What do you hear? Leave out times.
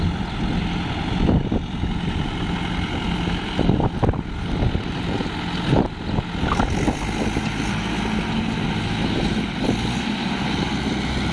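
Swaraj tractor's diesel engine working under load as it pulls a fully loaded sand trolley through mud.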